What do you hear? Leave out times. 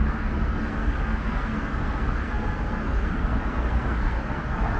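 Steady city road traffic noise: a continuous rumble of passing cars, with a steady engine-like hum early on that fades away.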